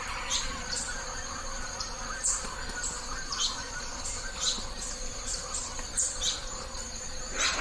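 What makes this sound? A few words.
birds and insects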